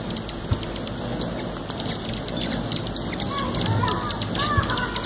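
Hummingbirds at sugar-water feeders giving quick, high chip notes, several a second. From about three and a half seconds in, a bird's repeated arching chirps join them.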